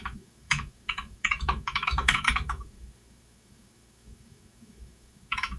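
Typing on a computer keyboard: faint, quick runs of keystrokes for about the first three seconds, a pause, then a few more keystrokes near the end.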